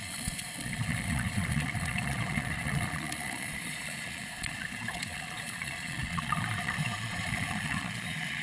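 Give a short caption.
A scuba diver's breathing heard underwater.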